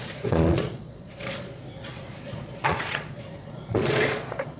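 Paper pattern sheets being handled and slid across a table: a light knock about half a second in, then a few short paper rustles.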